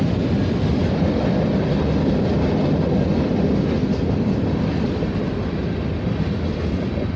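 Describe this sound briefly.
Freight cars of a manifest train rolling steadily past a grade crossing.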